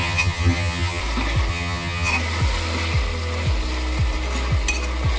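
Chopped onions and tomatoes sizzling in oil in a pressure cooker while a metal spoon stirs them, with a few light scrapes and taps of the spoon against the pot.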